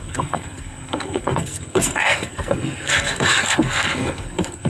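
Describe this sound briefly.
Irregular clicks and knocks from a fishing rod and reel being worked against a hooked stingray.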